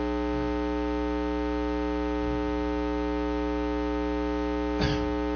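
Steady electrical mains hum, a stack of constant buzzing tones in the audio feed, with one brief short sound about five seconds in.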